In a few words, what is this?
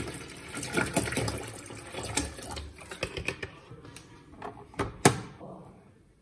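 pouring water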